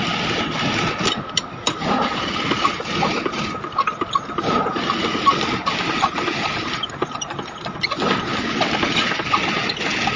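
A machine running steadily with a thin, high, steady whine over it, broken by scattered sharp clicks.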